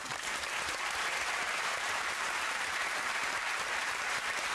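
Studio audience applauding, building quickly at the start and then holding steady.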